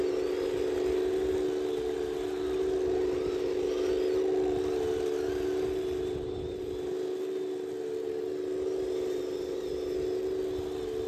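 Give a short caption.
Heng Long 1/16 Panzer IV F-2 RC tank driving through sand.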